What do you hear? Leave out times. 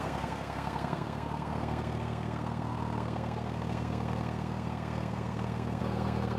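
Abra ferry's inboard diesel engine running steadily under way.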